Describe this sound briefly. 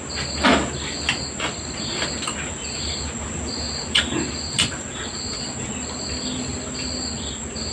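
A cricket chirping in a steady, regular pulse, faint against quiet room tone. Scattered small clicks and taps break in now and then, the sounds of eating by hand from a plate.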